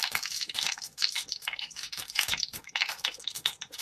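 Hot oil sizzling and spattering in a clay pot as green chillies fry with spluttering mustard seeds: a dense run of irregular crackles and pops.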